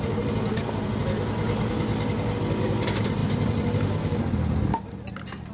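Steady low rumble of an idling motor engine amid street traffic, with a few faint clicks. The rumble drops away abruptly about five seconds in.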